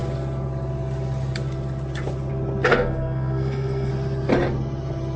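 Kubota KX057-4 mini excavator's diesel engine running steadily under hydraulic load while the bucket clears brush and small trees. Two sharp cracks come about three and four and a half seconds in.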